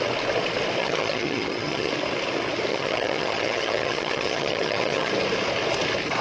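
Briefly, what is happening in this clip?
Water streams of a Kelvin water-drop generator falling into their catch pails, a steady splashing hiss.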